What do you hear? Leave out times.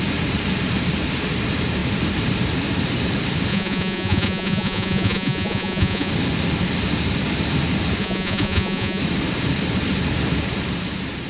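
Muddy floodwater of a river swollen by heavy rain pouring over a low weir, a loud, steady rush of churning water.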